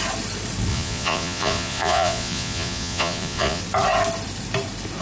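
Prawns frying in a non-stick double-sided pan with a faint sizzle while a spatula stirs them, scraping and tapping against the pan every half second to a second to coat them in ground pepper masala.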